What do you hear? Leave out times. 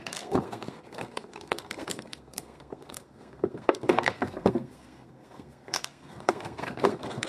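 Plastic packaging crinkling and rustling, with irregular clicks and scrapes as plastic toy pieces are handled.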